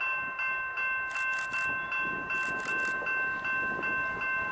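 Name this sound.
crossing bell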